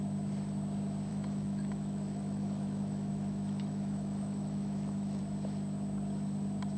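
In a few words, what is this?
aquarium pump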